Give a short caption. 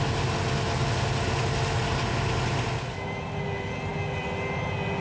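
Claas Lexion combine harvesters working in standing wheat, with a tractor and chaser bin alongside: a steady, heavy engine drone under a broad, even rushing noise from the machines.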